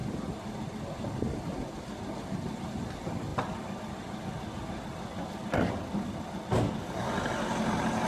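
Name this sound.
police siren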